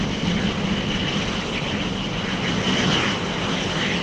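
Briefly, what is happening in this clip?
Jet aircraft noise.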